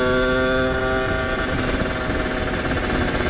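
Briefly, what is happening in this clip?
Kawasaki Ninja RR's 150 cc two-stroke single breathing through an ABRT20 aftermarket exhaust, running at a steady cruise.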